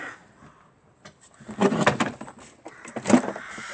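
Wooden speaker board being pulled off the back of an organ cabinet, knocking and scraping against the frame in two loud bouts, the first about two seconds in and the second just past three.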